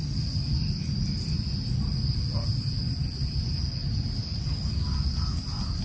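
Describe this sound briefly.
Forest insects trilling: one steady high-pitched trill throughout.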